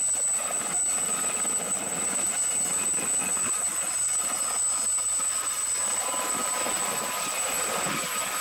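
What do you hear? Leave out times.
Aérospatiale Gazelle SA341F2 helicopter running on the ground: the Turbomeca Astazou IIIC2 turbine gives a steady high whine over the rotor noise.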